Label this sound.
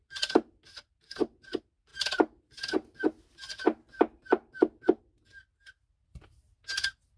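sugarcane scraper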